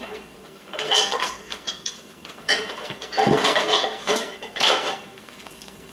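Silicone spatula scraping and tapping against a plastic whipped-topping tub and the rim of a metal springform pan while spreading whipped cream, in about six short bursts that die away near the end.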